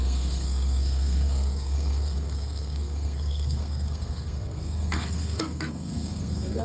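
Sliced onions sizzling and frying in hot oil in a wide iron pan on high heat, over a steady low rumble. A steel ladle stirs them and knocks against the pan a few times about four and a half to five and a half seconds in.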